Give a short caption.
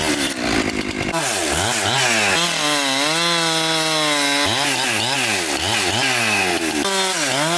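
Chainsaw cutting into a log during carving, the engine pitch rising and falling over and over as the chain bites into the wood and is eased off.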